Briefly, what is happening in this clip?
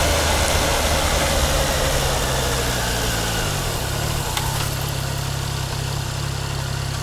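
Triumph Trident 660's inline three-cylinder engine.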